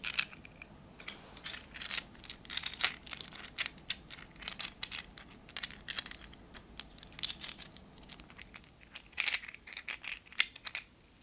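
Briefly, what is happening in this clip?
Fingers tapping and scratching on seashells and small beach trinkets, in quick runs of light clicks.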